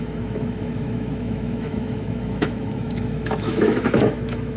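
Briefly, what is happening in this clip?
Tongs and flour-coated chicken wings clicking and knocking against an air fryer basket as the wings are packed in. The clicks are scattered.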